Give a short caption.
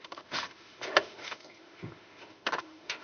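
Hands rummaging through a plastic multi-tray fishing tackle box for a heavier sinker: irregular sharp clicks, knocks and rattles of the plastic trays and loose tackle.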